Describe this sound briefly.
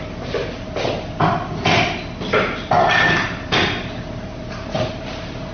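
Clicks and knocks of kitchen things being handled off-camera: about a dozen sharp strikes.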